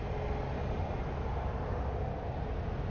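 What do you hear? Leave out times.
Truck driving: a steady low rumble of engine and road noise that does not let up.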